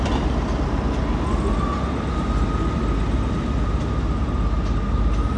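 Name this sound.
diesel locomotive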